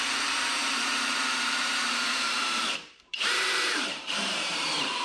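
Kobalt XTR cordless drill driving wood screws into a wooden bed leg. A steady motor whine for about three seconds stops, then the drill spins up again and runs on in short bursts so as not to over-torque the screws, cutting off abruptly near the end.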